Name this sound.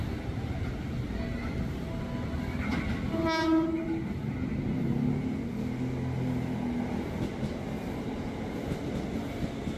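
electric train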